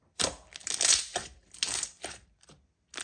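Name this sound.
slime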